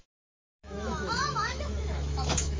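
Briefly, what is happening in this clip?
Steady low mechanical hum of room equipment.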